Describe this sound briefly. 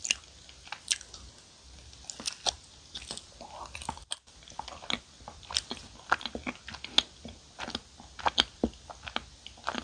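Close-miked chewing of soft, sticky cream-cheese-filled glutinous rice cake (chapssaltteok): a dense run of sharp, wet mouth clicks and smacks.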